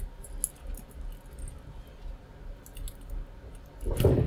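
Small scattered clicks and light rattles of metal crocodile clips and test leads being handled and clipped onto resistor leads, with a louder, longer rustle about four seconds in.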